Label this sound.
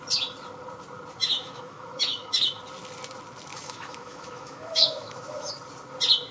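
crow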